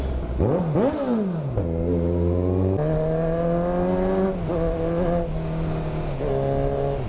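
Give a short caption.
Motorcycle engine under way, its note rising and falling with the throttle.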